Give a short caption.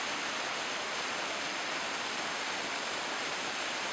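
Mountain stream cascading over boulders in small waterfalls: a loud, steady rush of white water.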